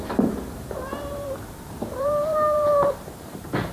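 A house cat meowing twice: a short meow about a second in, then a longer, slightly rising one lasting about a second. A couple of soft thumps come before and after.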